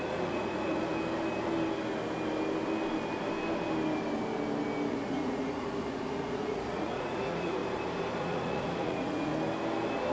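2000 Kenmore Progressive (116.20712000) canister vacuum running on carpet with its power nozzle: a steady motor rush with a high whine that wavers slightly in pitch as the nozzle is pushed back and forth. The canister holds an early Panasonic-made motor, which makes it sound odd for this line of canisters.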